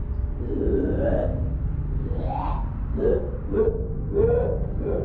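Drawn-out, wavering voice-like wails, one after another and rising and falling in pitch, over a steady deep rumble.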